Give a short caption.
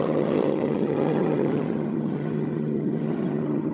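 Boeing 737-800's CFM56-7B jet engines at takeoff thrust during the takeoff roll.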